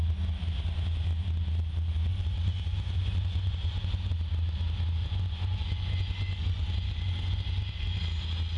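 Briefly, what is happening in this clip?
Norfolk Southern diesel locomotives passing at the head of a double-stack intermodal freight train: a steady low engine rumble with wheel and rail noise.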